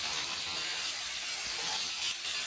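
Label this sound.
angle grinder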